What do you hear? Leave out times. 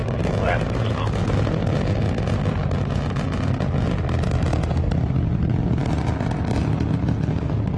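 Antares 230 rocket's first stage, two RD-181 kerosene-oxygen engines, firing during ascent: a continuous deep rumble.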